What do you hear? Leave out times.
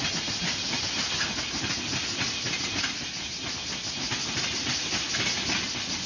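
A JR Freight container train hauled by an EF210 electric locomotive passing close by at speed. The steel wheels on the rails make a loud, steady rumble and hiss as the long line of container wagons rolls past.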